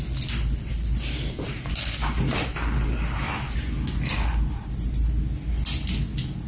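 Hairdressing scissors snipping into the ends of a held section of hair, point-cutting: a dozen or so short, irregular snips, fairly quiet.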